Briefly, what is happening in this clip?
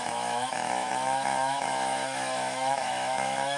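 Stihl chainsaw running at high revs, cutting coconut wood.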